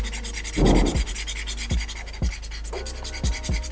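Black marker rubbing back and forth on paper in short, irregular strokes, filling in a dark shadow, with one louder stroke about a second in.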